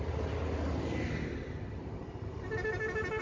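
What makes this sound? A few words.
tractor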